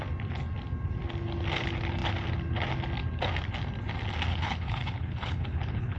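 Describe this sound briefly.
Clear plastic zip bag crinkling and rustling in irregular bursts as it is handled, over a steady low background rumble.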